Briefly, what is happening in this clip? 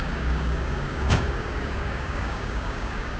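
City street traffic: a steady rumble of passing cars and buses.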